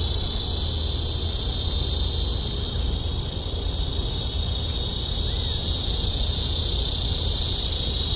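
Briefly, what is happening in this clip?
A male cicada's mating call.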